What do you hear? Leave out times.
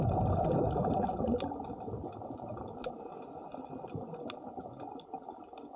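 Scuba diver's breathing heard underwater.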